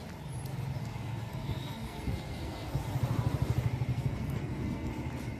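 A motor vehicle's engine running close by over general street noise, with a low pulsing hum that is loudest a little past the middle.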